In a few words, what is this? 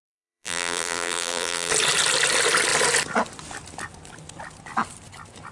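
water pouring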